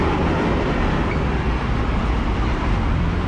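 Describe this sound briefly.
Busy city street ambience: a steady low rumble of road traffic and buses, with the chatter of a crowd of pedestrians.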